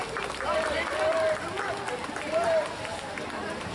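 Raised voices shouting and calling out short calls during a water polo game, over a background of distant voices; the loudest calls come about a second in and again past the middle.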